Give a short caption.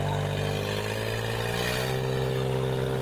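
Mahindra 265 DI tractor's three-cylinder diesel engine revved up to drive the hydraulic lift that tips the loaded trolley.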